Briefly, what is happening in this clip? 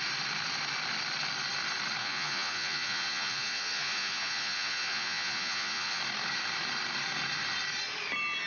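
Evolution metal-cutting circular saw cutting through steel plate.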